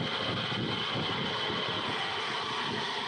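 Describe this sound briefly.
Vertical band sawmill blade cutting lengthwise through a large log: a steady high whine over a rough, uneven rumble.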